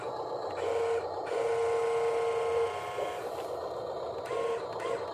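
Small electric gear motor of a Huina 1573 RC dump truck whirring as it tips the bed up, with a whine that comes and goes.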